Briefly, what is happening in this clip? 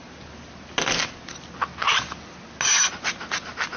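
A chef's knife mincing garlic on a cutting board.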